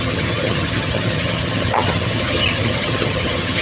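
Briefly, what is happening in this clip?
A steady low machine hum.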